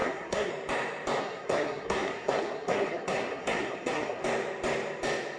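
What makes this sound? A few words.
hammer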